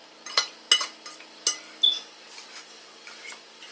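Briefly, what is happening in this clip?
Cutlery clinking against plates and dishes during a meal.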